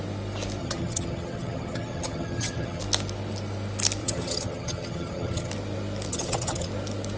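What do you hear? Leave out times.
Dachshund puppy moving and pawing about on its fleece bed: scattered light clicks and scratches, irregular and a few at a time, over a steady low hum.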